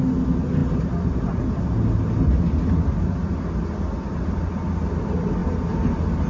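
Enoden electric train running, a steady low rumble of wheels on rail and traction motors heard from inside the front of the car.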